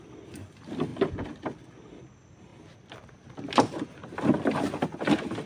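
Knocks and clattering in a small boat, in two bouts: a short one about half a second in and a longer, louder run from about three and a half seconds in.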